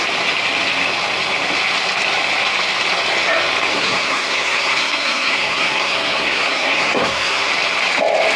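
Diced snake gourd and dal frying in a pan with a steady sizzle, while a wooden spatula stirs them and knocks against the pan three times, loudest near the end.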